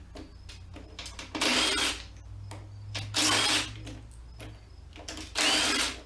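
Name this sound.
cordless drill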